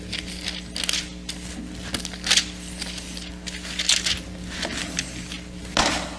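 Paper rustling and crinkling in a few short swishes as sheets are handled on a wooden lectern, then a single sharp tap or click about five and a half seconds in, the loudest sound, over a steady low hum.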